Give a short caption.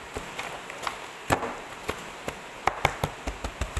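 Thick stack of paper sheets being jogged square on a desk, a palm slapping its top edge and the stack knocking down on the wood.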